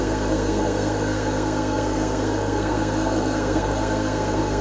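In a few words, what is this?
furnace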